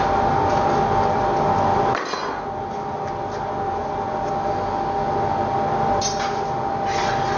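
Steady roar and hum of a glassblowing workshop, which drops a little about two seconds in. Near the end come a couple of sharp metallic clinks of glassblowing tools against the iron and glass.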